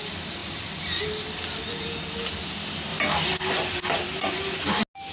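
Thick masala paste sizzling softly as it fries in a non-stick kadai while a wooden spatula stirs it, with several sharp knocks and scrapes of the spatula against the pan in the second half. The sound drops out briefly near the end.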